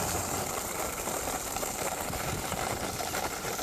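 Plastic cruiser skateboard's wheels rolling over a rough dirt and gravel path: a steady, loud rumbling rattle, the ride so bumpy it jars the rider.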